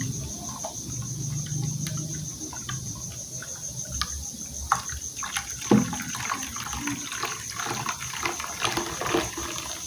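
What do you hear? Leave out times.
Wooden spoon slowly stirring a foamy liquid in a plastic bowl: faint swishing with scattered light knocks of the spoon against the bowl. A steady high-pitched trill runs underneath.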